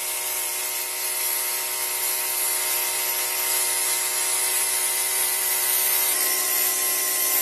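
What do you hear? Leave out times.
Airbrush spraying paint, driven by a small compressor: a steady motor hum under a hiss of air.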